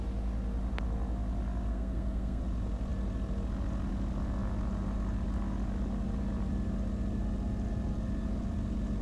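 Piper PA-34 Seneca II's twin turbocharged Continental six-cylinder engines running steadily at low taxi power, a constant low propeller drone heard inside the cockpit. There is one faint click about half a second in.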